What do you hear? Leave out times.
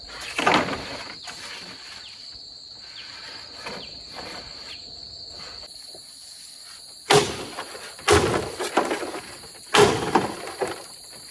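Bamboo poles being handled on a trellis frame, with faint rustling and clacks.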